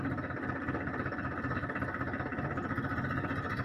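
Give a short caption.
Farm tractor engine running steadily while it pulls a tine cultivator through dry soil.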